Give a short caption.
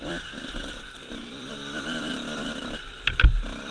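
Suzuki RM125's 125cc two-stroke single-cylinder engine revving up and down while the dirt bike is ridden.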